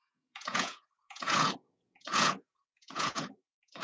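Food processor pulsed about five times in quick succession, each half-second run of the motor and blade chopping through thick cookie dough to mix in chocolate chips and chopped walnuts, with full stops between pulses.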